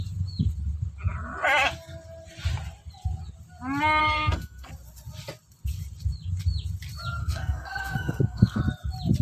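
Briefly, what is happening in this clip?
Sheep bleating several times in separate calls.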